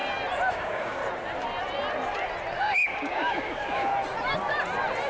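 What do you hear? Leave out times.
Many voices of players and sideline spectators calling and shouting over one another during a girls' lacrosse game.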